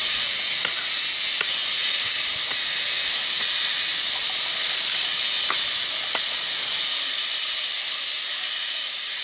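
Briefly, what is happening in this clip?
A hand digging tool striking earth and wood.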